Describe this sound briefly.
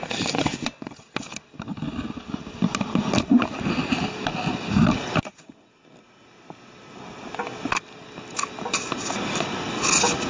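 Scattered clicks, knocks and light scrapes of hands and a handheld camera moving around a lawnmower engine's carburetor.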